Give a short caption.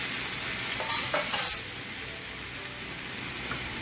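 Napa cabbage stir-frying in a hot metal pan on a gas burner, sizzling steadily as seasoning is poured over it, with a few clinks of a utensil.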